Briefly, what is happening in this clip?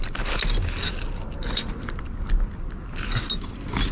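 Light metallic clicks and jingling of fishing tackle being handled.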